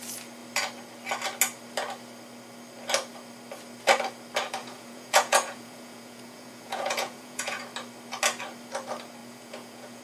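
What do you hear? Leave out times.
Irregular metal clicks and clinks of a metal tortilla press being assembled by hand, its lever handle fitted and worked into place at the hinge. A faint steady hum runs underneath.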